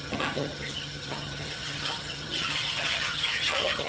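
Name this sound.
water tap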